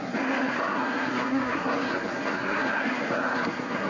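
Chihuahua growling steadily in a low rumble at a tennis ball held up to its face, the growl swelling about a third of a second in.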